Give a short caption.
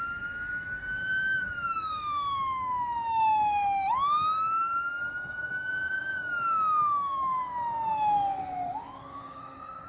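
Fire engine siren sounding a slow wail, on a Spartan ER Star pumper.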